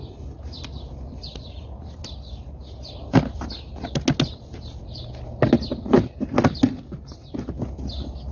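Sharp plastic clicks and knocks as a clear lid is pressed down onto a plastic food tub, the loudest snaps coming in a quick cluster a little past the middle. Small birds chirp repeatedly in the background.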